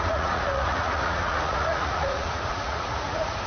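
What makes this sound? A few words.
cuckoo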